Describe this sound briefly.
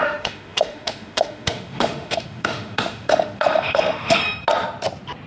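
Wooden pestle pounding red chilies and garlic in a clay mortar.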